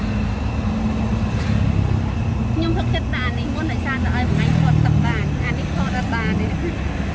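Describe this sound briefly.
Road traffic: a steady low rumble of passing vehicles.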